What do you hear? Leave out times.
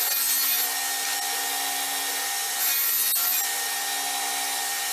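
Table saw running steadily, its blade cutting plywood in a series of short passes as the panel is pushed through on a sled to cut out slots. Each pass brings a brief, louder hiss over the steady hum of the motor.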